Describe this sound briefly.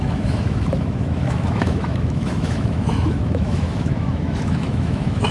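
Steady low rumble of wind and water out on a wide river, with scattered small knocks and splashes throughout.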